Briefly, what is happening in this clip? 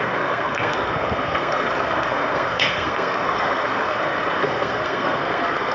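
Spoonfuls of jackfruit-and-rice batter deep-frying in hot sunflower oil in a small kadai: a steady sizzle.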